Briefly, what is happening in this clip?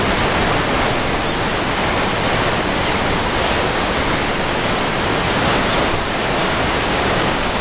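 Loud, steady rush of a waterfall in a river gorge.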